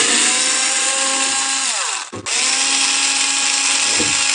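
Ryobi cordless drill-driver backing out small countersunk screws from a steel drive cage. Its motor whines steadily, winds down and stops about two seconds in, then starts again after a brief pause.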